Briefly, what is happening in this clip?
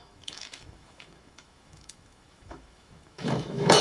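White metal tubes and frame of a rolling cart knocking and clinking against each other and the table as they are handled.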